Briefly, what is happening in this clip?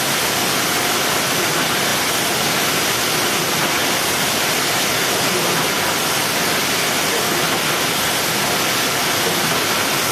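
Steady, even machine noise of a box conveyor and robotic palletizer line.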